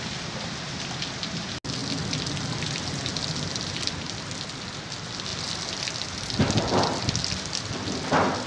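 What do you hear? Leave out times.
Heavy rain pouring down, a steady dense hiss of rain on the ground and the awning.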